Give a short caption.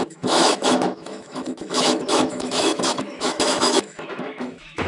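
A small hand file rasping back and forth in a hole in a metal car boot lid, in quick uneven strokes.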